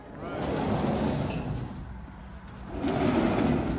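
A large sliding boathouse door rolling along its track as it is pulled shut, with a rumble that comes in two pushes: one starting about half a second in and a heavier one about three seconds in.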